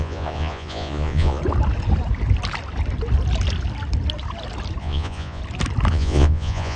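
Seawater sloshing and splashing against a camera held at the surface, with a steady low rumble of waves on the housing and many small splashes and drips ticking over it.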